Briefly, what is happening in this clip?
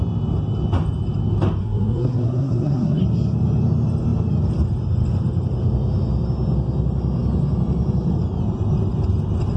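Interior ride noise of a 2019 ENC Axess transit bus with its Cummins Westport L9N natural-gas engine and Voith D864.6 automatic transmission: a steady low rumble of engine and road, with faint shifting drivetrain tones and light rattles and clicks from the cabin. The air conditioning is off, so no fan noise is mixed in.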